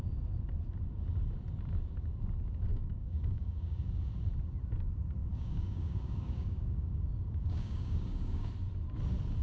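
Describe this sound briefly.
Steady low rumble of a vehicle's engine and tyres on the road, heard from inside the cabin while driving through city traffic.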